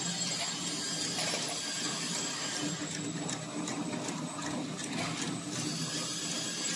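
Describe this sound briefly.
A 76 mm tube chain conveyor running.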